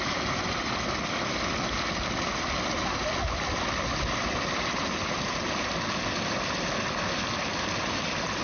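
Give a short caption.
Irrigation water gushing from a plastic pipe into a woven bamboo basket, churning and splashing in a steady, unbroken rush.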